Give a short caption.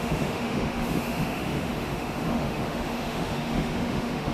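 Tokaido Shinkansen train running at the station platform: a steady, even noise with a faint hum, mixed with wind on the microphone.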